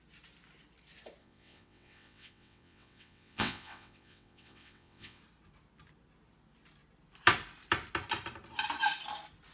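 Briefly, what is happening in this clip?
Dishes being hand-washed at a kitchen sink.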